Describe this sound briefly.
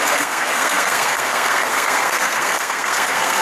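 Theatre audience applauding steadily.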